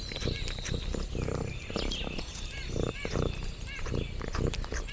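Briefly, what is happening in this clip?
Orange tabby cat eating food from a hand close to the microphone: irregular chewing, biting and clicking sounds.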